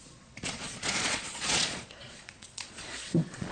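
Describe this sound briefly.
Rustling and scraping handling noises as plastic toy figures and the camera are moved about.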